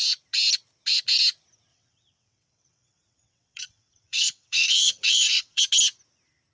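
Black francolin calling: two phrases of harsh, scratchy notes. The first is four quick notes; about three and a half seconds in comes a short note, then a run of five louder notes.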